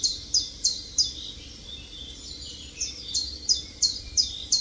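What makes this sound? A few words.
songbird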